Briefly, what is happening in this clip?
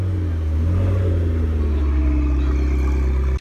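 McLaren twin-turbo V8 running at low revs as the car pulls slowly away.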